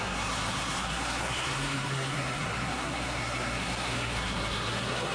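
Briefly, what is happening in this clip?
Case CS 150 tractor engine running steadily under load while pulling a loaded slurry tanker, heard from inside the cab.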